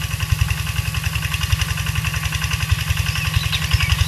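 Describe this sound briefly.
Small diesel farm tractor engine chugging steadily under ploughing load, growing louder as it comes closer.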